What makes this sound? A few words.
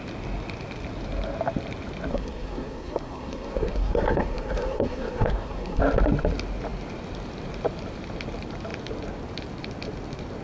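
underwater handling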